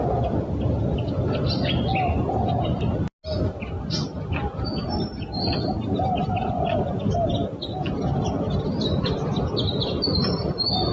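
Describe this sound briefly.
Small birds chirping and twittering over and over.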